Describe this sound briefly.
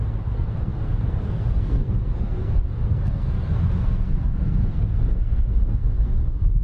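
Wind buffeting the microphone in a steady low rumble, mixed with street traffic noise.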